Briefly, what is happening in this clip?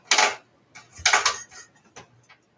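Scattered small clicks and taps of screws and metal parts being handled while a motherboard is fitted into a desktop computer case.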